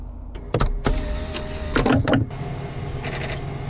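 Sharp mechanical clicks of a race car's steering wheel being handled and locked onto its quick-release hub, one about a second in and a cluster around two seconds. Between them is a short steady whine, over a low steady hum.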